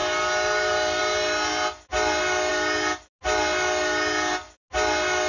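Ice hockey arena goal horn, dry with no reverb, sounding a loud, steady blast of several tones at once. It cuts out briefly three times, about one and a half seconds in and then roughly every second and a half, restarting at once each time.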